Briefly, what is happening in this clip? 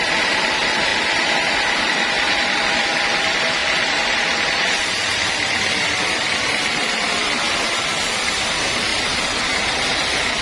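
Band sawmill blade running through a timber plank: a steady high whine over constant rushing noise.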